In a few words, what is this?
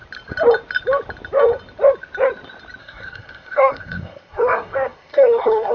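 dog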